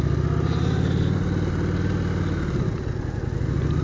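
Motorcycle engine running with a steady, fast pulse as the bike pulls away at low speed, easing off slightly about three seconds in.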